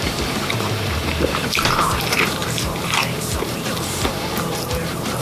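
A person biting into and chewing a huge grilled chicken sandwich on a soft bun. Quiet mouth and bread sounds, with a few small crackles between about one and a half and three and a half seconds in.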